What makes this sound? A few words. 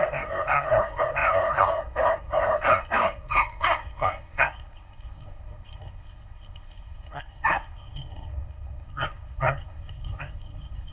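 beagle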